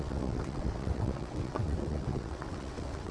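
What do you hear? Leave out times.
Wind buffeting the microphone while riding along a gravel track, with a steady low rumble from the tyres on the gravel and a few faint small ticks.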